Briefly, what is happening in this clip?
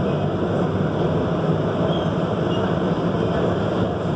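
Metro train running through a tunnel, heard from inside the leading car: a steady rumble of wheels and motors that holds an even level.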